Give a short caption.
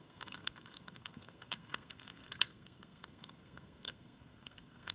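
Plastic pieces of a disassembled 2x2 speed cube clicking against each other as they are handled, in irregular sharp clicks.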